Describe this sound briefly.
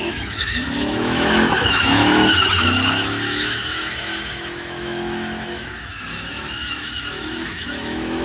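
Chevrolet Silverado pickup doing donuts: the engine revs up and down hard again and again while the tires skid and squeal on the pavement.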